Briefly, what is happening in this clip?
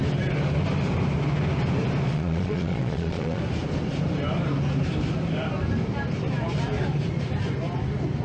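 Tatsa Puma D12F city bus with a front-mounted six-cylinder diesel engine and a manual gearbox.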